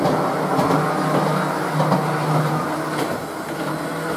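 Model railway parcels unit under DC control running smoothly round the track: a steady motor hum, almost like a diesel purr, with a few light clicks from the wheels on the rails.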